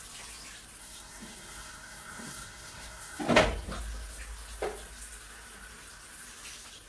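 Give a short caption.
Water running and splashing in a shower stall while the glass screen is being cleaned.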